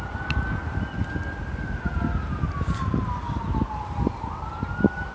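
An emergency vehicle siren wailing, its single tone slowly rising, holding high, falling away through the middle and rising again near the end. Under it runs a steady low rumble of city and wind noise.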